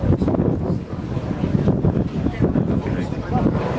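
Wind buffeting the microphone in a low, rumbling rush, with people talking in the background.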